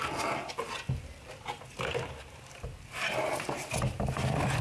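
Plastic headlight housing parts being handled on a wooden workbench: scattered clicks and knocks as pieces bump together and are set down, busier near the end.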